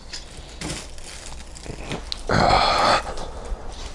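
Rustling and small clicks of handling, with a louder rustle lasting about half a second a little past the middle.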